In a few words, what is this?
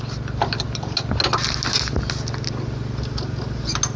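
hand tools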